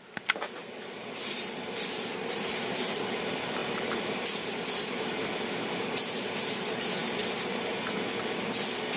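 Aerosol spray paint cans hissing in short bursts, about a dozen in quick groups of two or three, over a steady low hum.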